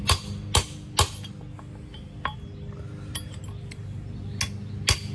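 Hand hammer striking a chisel held against a steel-canister Damascus billet on an anvil, cutting the can off the billet. Four sharp metallic strikes about two a second, a pause of about three seconds, then four more near the end.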